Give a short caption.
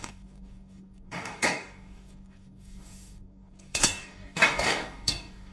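A metal mesh sieve and a blender jar being handled while freshly ground grain powder is tipped out and sifted onto a plate.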